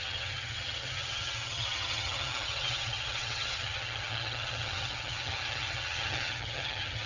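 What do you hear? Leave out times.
John Deere tractor's diesel engine running steadily under load while pulling a disc harrow through soil.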